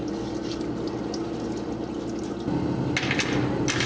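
Solvent parts washer running: a steady stream of solvent pours from its nozzle and splashes over a small metal brake master cylinder into the tank, with a faint steady pump hum underneath. A couple of sharp clicks near the end.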